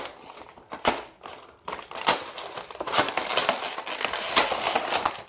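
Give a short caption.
Action figure packaging being opened by hand: the cardboard window box and its clear plastic blister tray crinkle and crackle, with sharp snaps and clicks.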